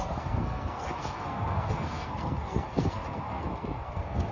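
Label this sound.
footsteps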